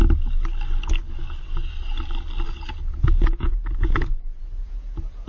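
A fishing reel being cranked to retrieve a topwater frog lure: a steady whine for about three seconds, with sharp clicks and knocks that come thickest around three to four seconds in. Low wind and handling rumble on a body-worn camera's microphone runs throughout.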